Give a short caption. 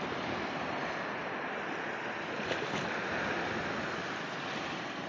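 Black Sea waves washing steadily onto the shore, swelling and easing now and then, with wind buffeting the microphone.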